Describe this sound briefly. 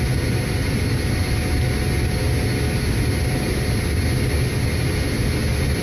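Boeing 787-9 jet engines and airflow heard from inside the passenger cabin: a steady low rumble with faint constant whines above it.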